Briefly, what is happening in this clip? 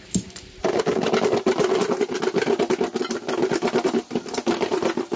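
A lidded stainless steel mixing bowl of sauced chicken wings shaken hard to coat them.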